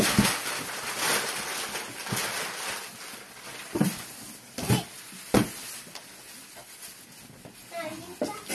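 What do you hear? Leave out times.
Gift wrapping paper tearing and crinkling as it is pulled off a cardboard box, with a few louder thumps of the box being handled.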